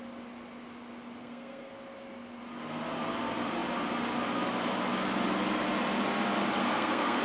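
Power Mac G5 Quad booting from an external hard drive over FireWire 400: a low steady hum, then about three seconds in a steady rush of fan noise swells and keeps growing, very loud.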